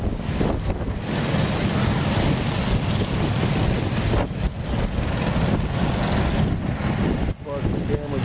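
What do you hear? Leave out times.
Several small go-kart engines running as karts lap the track, a continuous drone that swells and dips a little as they pass.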